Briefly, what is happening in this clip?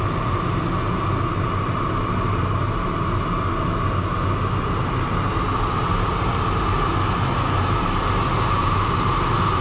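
Steady rush of airflow over a DG303 glider's canopy, heard inside the cockpit in flight, with a constant higher tone held above the low rushing.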